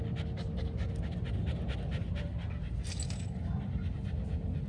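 Rottweiler puppy panting fast, several short breaths a second, over a steady low rumble.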